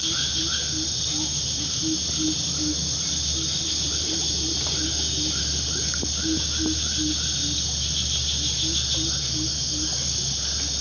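Steady high-pitched chorus of insects buzzing, with a low note repeated two to three times a second and runs of short rising chirps over it.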